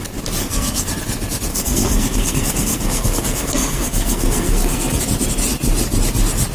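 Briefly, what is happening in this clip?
Wax crayon rubbed on its side back and forth over paper laid on a leaf, a continuous rubbing on paper.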